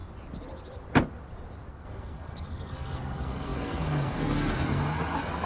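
A single sharp knock about a second in. Then a car's engine and tyres grow steadily louder over the last few seconds.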